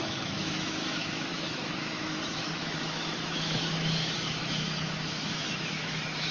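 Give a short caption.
Road traffic: vehicle engines running with a steady low hum over a continuous wash of noise.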